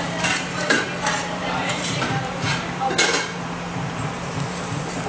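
Metal spatula blade knocking and scraping on a steel flat-top griddle, several sharp clinks spread through, over a steady low hum.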